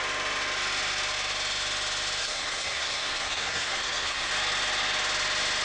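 Pneumatic riveting hammer driving a red-hot steel rivet against a dolly to close its head: a loud, fast, continuous stream of blows that stops abruptly near the end.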